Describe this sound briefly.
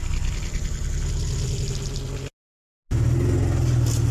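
A car engine running at low speed, with tyres rolling slowly and scattered cracks and crunches as the wheels crush objects.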